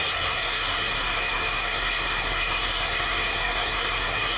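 CB radio receiver on channel 28 hissing with steady band static between transmissions, a faint steady whistle and a low hum running under the hiss.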